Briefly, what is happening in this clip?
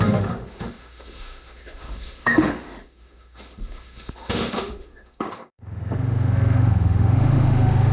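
Dishes, pots and cutlery clinking and clattering at a kitchen sink as they are washed and dried by hand.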